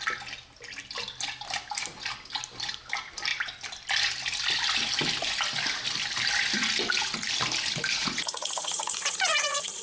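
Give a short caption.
Antifreeze coolant poured from plastic jugs into a tractor radiator's filler neck, splashing and glugging.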